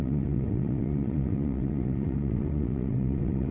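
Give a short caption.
Steady low roar of engine and airflow noise inside the cabin of a Boeing 737-900 on landing approach with its flaps extended, with a faint steady whine above it.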